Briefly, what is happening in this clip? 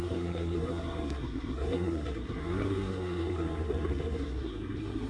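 Sportbike engine with wind rush, cruising steadily at highway speed.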